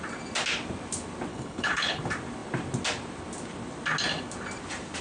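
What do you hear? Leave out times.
Glass marbles released one at a time by a wooden single-rail escapement, each dropping with a sharp clack onto the wooden lever and clinking into an aluminium tray.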